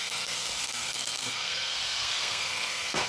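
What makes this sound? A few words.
arc welder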